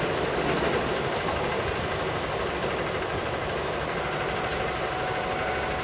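KiHa 47 diesel railcar's engine running as the railcar moves off from the platform, a steady rumble that eases slightly.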